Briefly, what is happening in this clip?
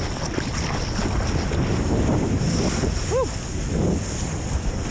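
Surging whitewater splashing and rushing around a surfboard as a wave is caught and ridden, with wind buffeting the action camera's microphone.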